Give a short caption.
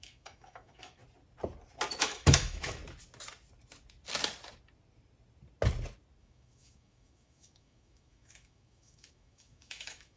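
Hard plastic clicks, knocks and rattles of a Brother RJ4030Ai mobile thermal printer being handled as its paper compartment is opened and loaded and its battery cover taken off.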